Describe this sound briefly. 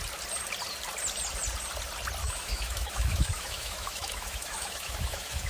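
Clear mountain stream trickling steadily over a pebbly bed, an even babble of water.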